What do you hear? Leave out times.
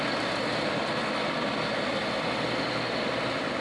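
John Deere 8RX 370 four-track tractor running and moving slowly across gravel.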